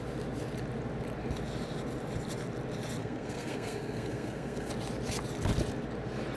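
Paper napkin rustling faintly as a mouth is wiped, over steady room noise. A sharp knock near the end is the loudest sound, followed by a brief low-pitched sound.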